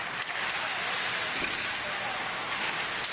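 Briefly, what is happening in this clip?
Ice hockey rink sound: spectators' voices mixed with skating, stick and puck noise and occasional thuds.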